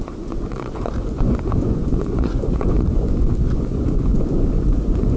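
Mountain bike riding down a rough dirt trail, heard from a helmet-mounted camera: a steady low rumble of tyres and wind with many small irregular knocks and rattles as the bike and camera jolt over bumps.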